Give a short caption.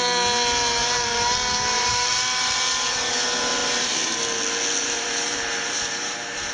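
Two-stroke mountain snowmobiles running at high revs on a hill climb, the engine pitch wavering up and down under throttle.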